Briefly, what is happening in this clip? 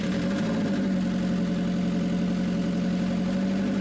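Kia van diesel engine running loud at high revs, its pitch sagging and recovering under load.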